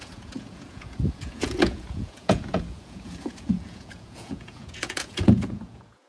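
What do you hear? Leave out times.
Irregular knocks, clunks and rustling of a Geonics EM-31 MK2 conductivity meter's plastic booms and console being lifted out of a foam-lined aluminium travel case.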